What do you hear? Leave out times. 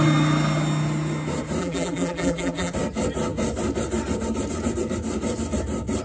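A shop machine's electric motor hums steadily.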